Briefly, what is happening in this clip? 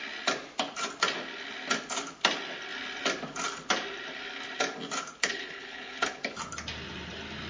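Rotary dial of a black wall telephone being turned and let go digit after digit: a long run of quick mechanical clicks as the dial spins back.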